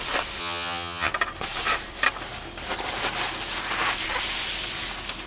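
Paper tissue rubbing across a table top, wiping up spilled rust grains, with a few light clicks and taps in between.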